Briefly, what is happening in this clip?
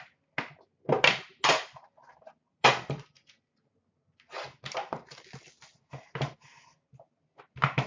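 Scattered sharp clicks and knocks of a metal hockey card tin being opened and handled.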